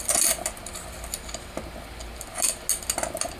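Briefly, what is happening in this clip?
Small metal charms clicking and clinking as they are sorted by hand.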